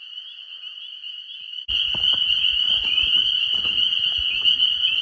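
Dense chorus of small frogs calling at night, a steady shrill trilling. It is faint at first and becomes suddenly louder about one and a half seconds in, with soft crackles and knocks underneath.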